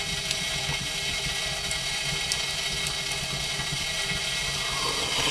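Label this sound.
spoon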